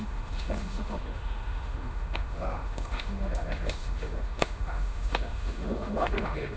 Huangxing Park, Yangpu District - Play cards
A group of older people playing cards and chatting, Binaural recording, Zoom H6+ Soundman OKM II ( SoundMap20131122- 3 )